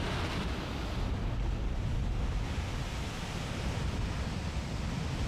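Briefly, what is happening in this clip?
Large ocean surf breaking against a lava-rock coast.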